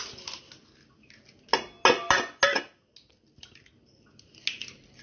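Eggs being cracked against the rim of a stainless steel bowl: sharp taps of shell on metal, one at the start, a quick run of four about one and a half to two and a half seconds in, and two lighter ones near the end.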